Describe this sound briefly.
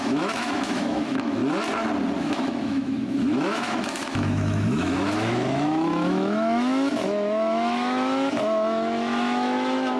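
Lamborghini Huracán LP610-4's naturally aspirated V10 through a Fi Exhaust valvetronic catback, revving and accelerating hard. The pitch climbs again and again and drops back as it goes up through the gears.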